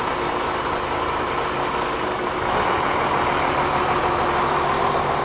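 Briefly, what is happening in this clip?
City bus engine idling at a stop: a steady engine hum with a slow, regular throb.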